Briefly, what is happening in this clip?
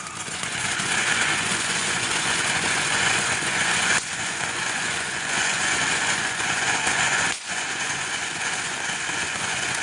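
Cuckoo ground fountain firework burning.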